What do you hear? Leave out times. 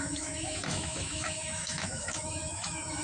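Close-up eating sounds of a man eating rice and mole crab thokku by hand: mouth sounds, chewing and lip smacks with scattered sharp clicks.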